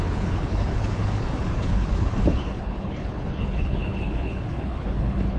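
Steady outdoor background rumble, heavy in the low end, with no distinct events; a faint short high chirp sounds about three and a half seconds in.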